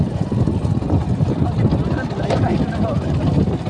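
Motorcycle engine running while the bike is ridden, a dense steady low noise, with faint voices briefly in the background.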